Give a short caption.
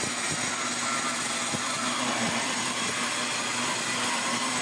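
Milwaukee 13-amp 8-inch metal-cutting circular saw cutting through steel: a continuous loud, high-pitched cutting noise, with the motor's pitch bending down and back up a few times under load.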